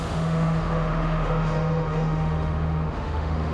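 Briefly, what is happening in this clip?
Diesel train arriving at a platform.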